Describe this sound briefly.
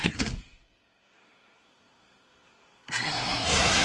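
GEPRC Cinelog 35 6S FPV cinewhoop's ducted props and motors whining, the pitch rising and falling with the throttle.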